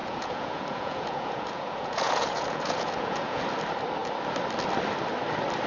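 Wind rushing over a bike-mounted action camera while riding a road bike along asphalt, with steady tyre and road noise and scattered small clicks; the rush swells briefly about one and a half seconds in.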